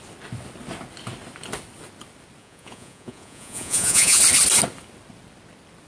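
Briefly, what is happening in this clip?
A person chewing a Ritz cracker.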